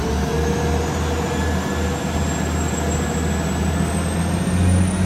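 Class 175 diesel multiple unit pulling away from the platform: its underfloor diesel engines drone under load, with a faint whine rising slowly in pitch as it gathers speed.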